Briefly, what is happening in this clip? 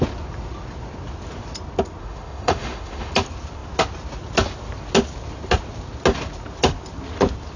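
Axe chopping into wood to trim a piece back: two light taps.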